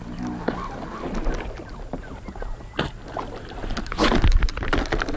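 Water lapping and knocking against a small fishing boat's hull, with many scattered small clicks that get busier and louder about four seconds in.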